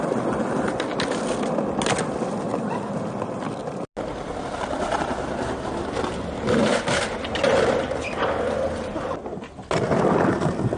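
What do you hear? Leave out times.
Skateboard wheels rolling over concrete, broken by sharp wooden clacks of tail pops and board landings.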